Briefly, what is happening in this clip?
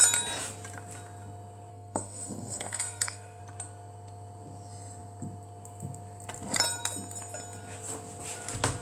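Metal pizza-cutter wheel with a plastic handle rolling and pressing through soft dough onto a wooden board.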